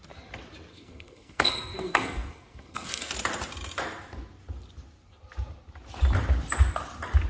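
Table tennis ball clicking off bats and the table. A few scattered ticks come first, then a quick run of sharp ticks near the end as a rally gets going.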